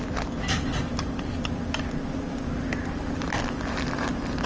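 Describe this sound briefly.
A handheld mobile phone being handled: a few sharp clicks.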